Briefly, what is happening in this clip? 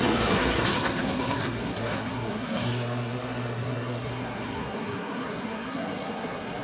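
Photocopier running with a dense, rapid mechanical clatter over a steady hum.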